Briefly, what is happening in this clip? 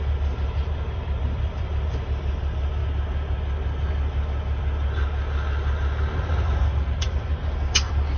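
Semi truck's engine and road noise heard inside the cab while driving slowly through town.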